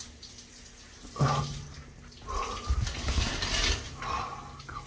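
A shower running over a person's head and body, the spray noise swelling in the middle. A few short voiced sounds come from the person under the cold water.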